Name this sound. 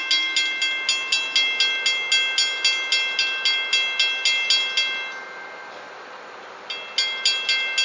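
crossing bell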